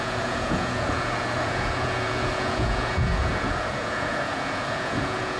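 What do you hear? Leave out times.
A steady whooshing hum like a house's air conditioning, with a few dull thumps as movers carry a shrink-wrapped piece of furniture down a staircase.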